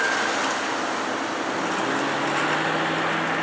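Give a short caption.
Road traffic passing the intersection.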